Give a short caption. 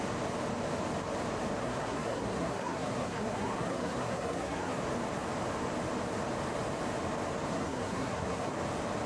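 Steady flight-deck noise of an Embraer 175 airliner on final approach: an even rushing of air with a faint steady hum underneath.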